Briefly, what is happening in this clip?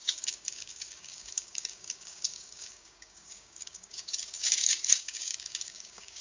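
Tinfoil crinkling and crackling as it is worked between the fingers, in several bursts with short lulls.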